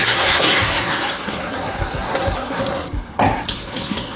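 Kitchen tap running water into a sink while cut baby potatoes are rinsed, with one sharp knock about three and a half seconds in.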